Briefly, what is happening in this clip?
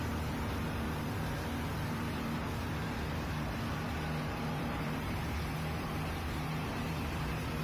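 Passenger speedboat's engines running steadily at speed, a constant low drone under an even rush of water and wind, heard inside the cabin.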